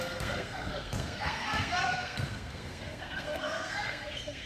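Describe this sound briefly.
Basketball game in a gym.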